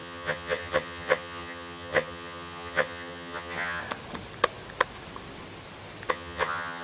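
Stylus tapping and clicking on a pen tablet during handwriting: about a dozen faint, sharp ticks at irregular intervals, with a soft scratch of pen strokes between them.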